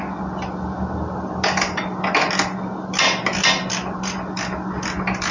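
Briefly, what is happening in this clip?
Hand ratchet clicking in short runs of quick, even clicks as a bolt on a motorcycle's exhaust silencer clamp is turned.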